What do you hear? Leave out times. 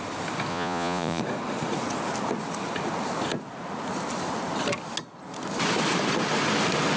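Small plastic clicks and rubbing from a frameless windscreen wiper blade and its adapter being handled and snapped together, broken by several abrupt cuts.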